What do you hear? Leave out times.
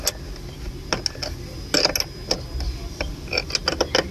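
Irregular metallic clicks and clinks of a 14 mm spanner being worked on a Suzuki Mehran's handbrake cable adjuster nut, with pliers gripping the cable rod. The nut is being tightened to take up slack in a loose handbrake cable.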